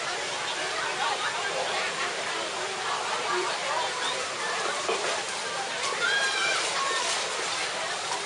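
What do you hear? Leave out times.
Mixed chatter and children's voices from many bathers in a swimming pool, over steady water sloshing and splashing.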